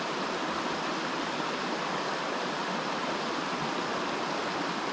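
Mountain river flowing: a steady, even rush of water with no change in level.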